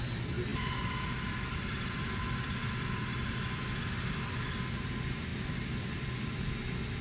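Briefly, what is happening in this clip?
CNC machine turning a steel crankshaft with carbide insert tools.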